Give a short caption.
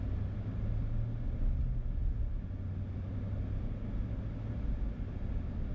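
Road and engine noise inside a moving vehicle's cabin: a steady low rumble with a low engine hum.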